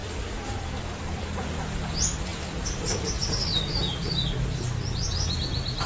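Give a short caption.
A small bird singing.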